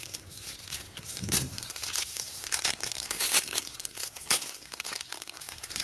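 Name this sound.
foil pouch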